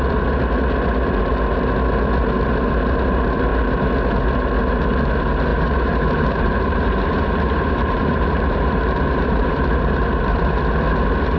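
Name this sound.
race car engine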